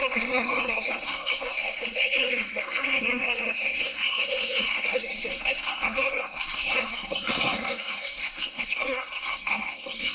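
Cordless drill running slowly, turning a screw extractor bit in a tiny stripped screw on a camera lens barrel: a faint, steady whir.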